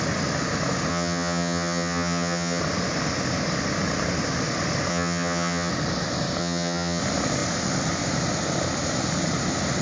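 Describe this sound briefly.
Radial piston engines of a B-17 Flying Fortress, its nine-cylinder Wright R-1820 Cyclones, running steadily after start-up.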